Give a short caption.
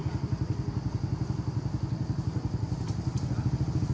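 A motorcycle engine idling steadily with a fast, even pulse.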